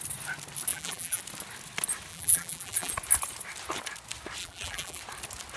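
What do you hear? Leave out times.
Four basenjis walking on leashes on pavement: irregular clicking and tapping of claws and footsteps, with faint jingling of collar tags.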